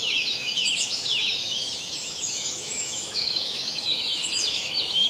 Soundscapes > Nature
Ambient soundscape of a Polish forest. Recorded in Poland, this track features various birdsong and natural background sounds typical for a forest environment. No human noise or mechanical sounds. Effects recorded from the field.